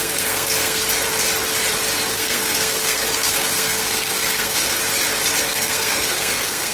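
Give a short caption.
Indoor direct-drive bike trainer running steadily under a rider pedalling a climb: an even hiss with a faint constant hum.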